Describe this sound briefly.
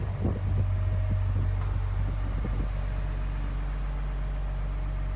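Diesel truck engine idling steadily.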